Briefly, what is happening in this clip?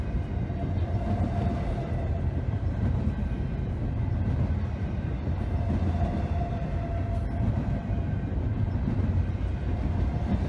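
Mixed freight train rolling past at close range: a steady, loud rumble and rattle of freight car wheels on the rails.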